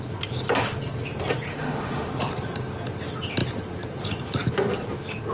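A kitchen knife cutting squid on a plastic cutting board, with squid pieces handled at a steel sink. It makes scattered clicks and taps, the loudest about half a second in.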